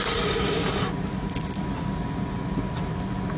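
Clear plastic zip bag crinkling briefly as it is opened, then a few faint clicks of the small white-metal figures tipped out of it.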